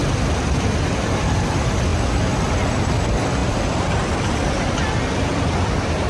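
Steady low rumbling noise, like the inside of a moving vehicle, with faint voices in the background.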